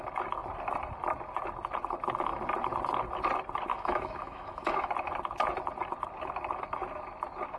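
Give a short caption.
Motion noise of a camera being carried along a gravel path and over grass: a steady rough rustle with frequent irregular clicks and rattles.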